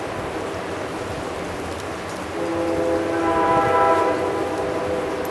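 Distant train horn sounding a chord of several steady tones for about two and a half seconds, starting about two seconds in, over a steady rushing background noise.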